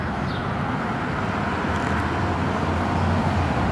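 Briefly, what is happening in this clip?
Road traffic.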